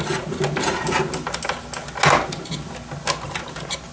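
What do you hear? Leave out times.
Hands handling cables and a hard drive inside an open desktop computer case.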